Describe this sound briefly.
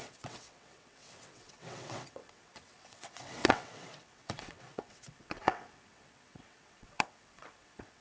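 Handling noise from a cardboard iPad mini box on a wooden table: scattered taps, knocks and short scrapes as fingers grip, slide over and set down the box.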